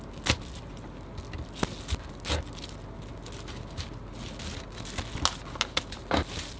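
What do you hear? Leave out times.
Plastic food wrapping being handled.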